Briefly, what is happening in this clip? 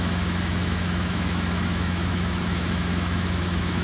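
Robinson R22 helicopter in flight: the steady, loud drone of its piston engine and rotors.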